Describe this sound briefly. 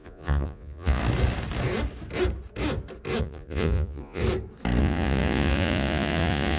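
Corded handheld drum drain auger clearing a grease clog from a kitchen sink drain line: first a run of short knocks and rattles as the cable is fed in.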